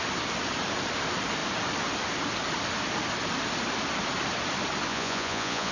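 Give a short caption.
Shallow stream water rushing steadily over a rock slab, a constant even rush that does not change.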